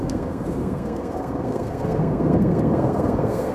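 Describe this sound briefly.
F-35B jet engine and lift fan running in a vertical hover.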